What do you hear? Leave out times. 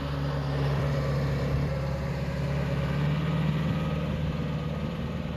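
John Deere tractor's diesel engine running steadily under load as it pulls a chisel plow through the field.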